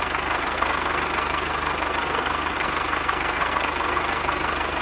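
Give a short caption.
Diesel tractor engine running at a steady idle-like pace, with an even, rapid low chugging and no change in speed.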